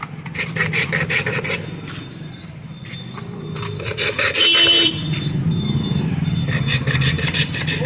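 Block of ice scraped back and forth over the blade of a wooden hand ice-shaving stand, shaving ice for golas in quick rasping strokes: a fast run at the start and another from about six and a half seconds in. A brief loud sound stands out about four and a half seconds in, over a low steady background hum.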